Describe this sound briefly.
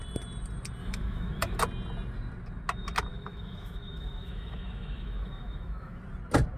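Scattered metallic clicks and knocks from hand tools and steering-column parts as a new horn spiral cable (clock spring) is fitted around a Toyota Innova's steering shaft. They come over a steady low rumble.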